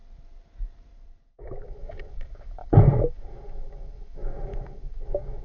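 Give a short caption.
Muffled water sounds picked up by a camera in a waterproof housing underwater, with water sloshing and rushing past.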